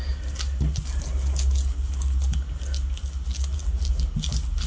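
Hands rolling a log of silicone mold putty back and forth on a plastic sheet: scattered rustling and light ticks, with a soft thump about a second in.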